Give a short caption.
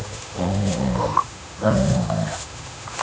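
Husky-type dogs making wavering vocal calls as they play-wrestle.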